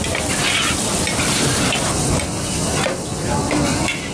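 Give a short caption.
Skewered octopus sizzling on a hot flat-top griddle, with a metal spatula scraping and clacking against the steel plate.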